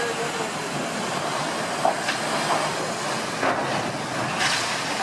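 Steady grinding, crunching metal noise with several sharp cracks and bangs, the first about two seconds in and another near the end: the steel span of a lift bridge tearing into a freighter's funnel and wheelhouse.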